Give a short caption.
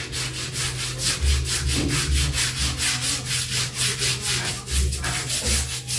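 Small brush scrubbing dirty tile grout on a floor.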